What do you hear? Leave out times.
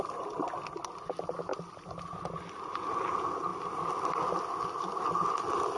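Underwater sound picked up by a snorkeler's camera.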